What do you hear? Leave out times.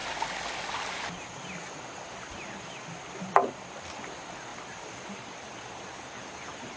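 A hand saw cutting through a green bamboo pole in quick back-and-forth strokes.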